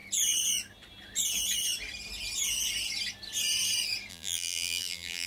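A run of high-pitched, bird-like squawking calls, one about every second, each falling in pitch and lasting half a second to a second.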